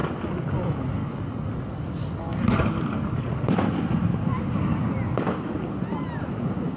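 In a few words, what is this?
fireworks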